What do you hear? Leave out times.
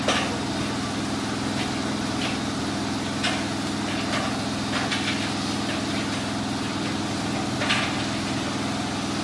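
Engine of a pressure-washing rig running steadily.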